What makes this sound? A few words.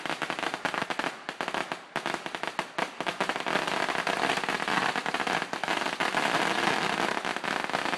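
firework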